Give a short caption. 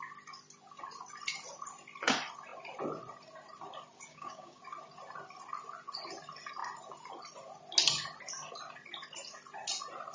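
Water from a homemade PVC fountain nozzle, pumped by a 775 motor, splashing onto a pond surface.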